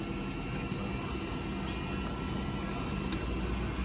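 Cabin noise of a McDonnell Douglas MD-88 taxiing, heard inside the cabin: a steady low rumble from its rear-mounted Pratt & Whitney JT8D engines and the rolling airframe, with faint steady high whines, slowly growing louder.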